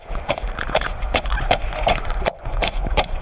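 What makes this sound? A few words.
underwater clicks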